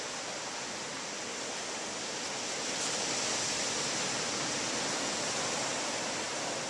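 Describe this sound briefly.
Ocean surf washing onto a beach, with wind on the microphone.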